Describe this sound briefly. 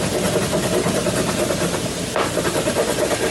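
Crayon being rubbed back and forth on paper, faint and fast, as a shape is filled in with colour.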